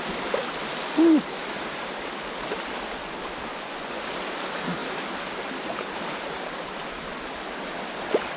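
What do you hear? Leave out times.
The Opalescent River rushing steadily over shallow rocks.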